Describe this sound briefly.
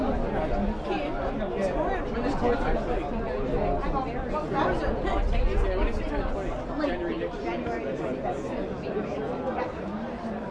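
Overlapping chatter of several spectators near the microphone, no words clear.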